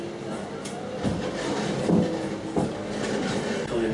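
Microwave-oven transformer with capacitor ballast humming steadily as it powers a series string of three high-pressure sodium lamps that are still warming up. A few knocks sound over the hum, the loudest and sharpest about two seconds in.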